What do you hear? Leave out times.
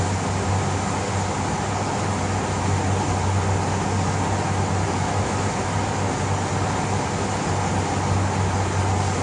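Gravity-feed paint spray gun hissing as compressed air sprays the paint, over the steady hum of the spray booth's fans.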